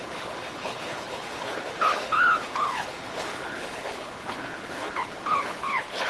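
Newborn hairless Chinese Crested puppy, one week old, squeaking and whimpering in two short bouts of high, arching squeaks: one about one and a half seconds in and another about four and a half seconds in. A couple of faint clicks come near the end.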